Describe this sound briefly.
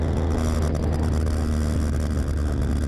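Wind rushing over a motorcycle-mounted camera at highway speed, with the motorcycle's engine drone underneath.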